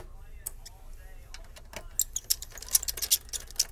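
Irregular small clicks and taps of a screwdriver backing screws out of a laptop's metal bottom cover, with light knocks as the hands handle the case.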